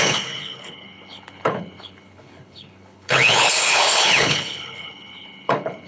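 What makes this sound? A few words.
miter saw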